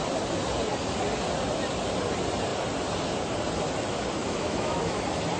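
Trevi Fountain's water cascading over the rock basin: a steady rush of falling and splashing water, with the chatter of a crowd of voices mixed in.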